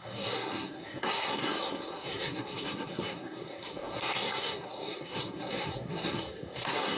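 A hand mixing soft, floury cookie dough in a glass bowl: faint rubbing and squishing, with a sharper tap against the bowl about half a second in and another near the end.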